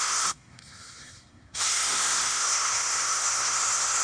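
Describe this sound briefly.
Aerosol can of Hot Shot wasp and hornet killer jetting its stream in two sprays.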